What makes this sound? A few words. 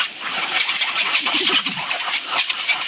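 spray nozzle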